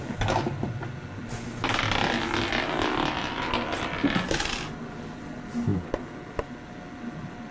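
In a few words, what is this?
metal jingling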